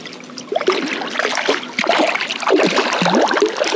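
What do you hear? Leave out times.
A large hooked trout thrashing and splashing at the water's surface while being played in close to the bank, in irregular bursts of splashing.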